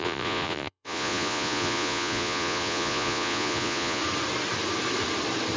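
Steady hiss and whir of a hair dryer running, with a brief break about a second in.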